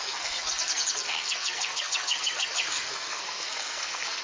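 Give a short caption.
Forest ambience: a steady hiss.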